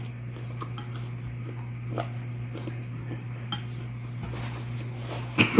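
Metal fork clinking against a bowl a few times, then near the end a loud, two-part nose blow into a paper napkin.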